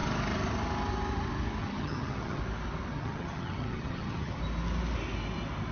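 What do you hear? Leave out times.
Street traffic noise: a steady low rumble of passing vehicles.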